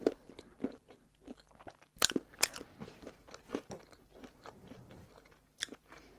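Close-miked chewing of a mouthful of marbled sponge cake: soft, wet mouth clicks, with a louder cluster of clicks about two to two and a half seconds in.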